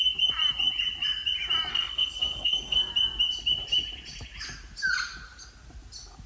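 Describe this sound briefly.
Several Australian bush birds calling.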